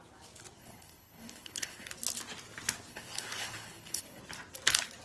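Plastic toffee wrapper being crinkled and twisted open by hand: irregular crackles starting about one and a half seconds in, the sharpest near the end.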